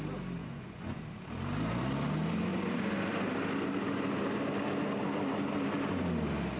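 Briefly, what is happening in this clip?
A vehicle engine revving hard under load while a van is pulled out of deep mud.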